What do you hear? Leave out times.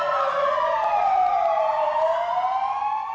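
Several police vehicle sirens wailing at once, their rising and falling tones overlapping out of step as a convoy of police vans drives off.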